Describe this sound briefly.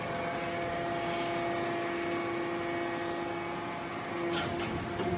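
Hydraulic power unit of a vertical metal-chip briquetting press running with a steady hum.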